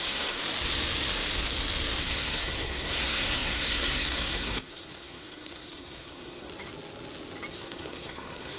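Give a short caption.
Skewers sizzling in oil on a hot flat steel griddle, with a metal spatula scraping and knocking on the plate now and then.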